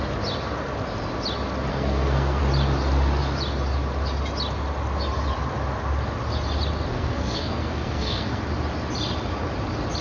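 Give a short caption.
Street traffic ambience.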